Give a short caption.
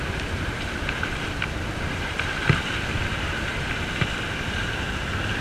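Bajaj Pulsar motorcycle running steadily at low speed over a muddy, rutted track, with scattered knocks and clicks from the bike jolting over the ruts.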